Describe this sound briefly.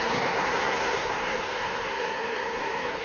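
Class 317 electric multiple unit passing at speed.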